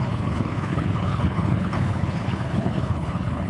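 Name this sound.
motorcycle engine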